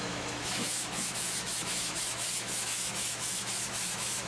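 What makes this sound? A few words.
sanding block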